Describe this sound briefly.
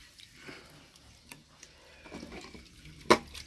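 A handful of sharp knocks of a utensil against an aluminium cooking pot holding soup.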